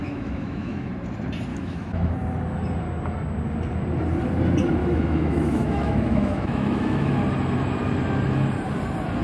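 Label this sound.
wheel loader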